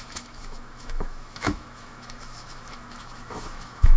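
Trading cards being handled by gloved hands: soft slides and rustles of cards against each other, then a sharp low thump near the end.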